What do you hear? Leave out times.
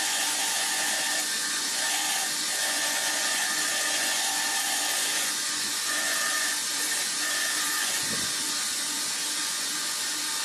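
Belt grinder running steadily while the steel blade of a forged chopper is ground against the belt.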